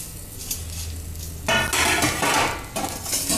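Metal utensils clinking and scraping against a metal cooking pot: faint light clicks at first, then a few louder, ringing scrapes and clatters from about halfway through.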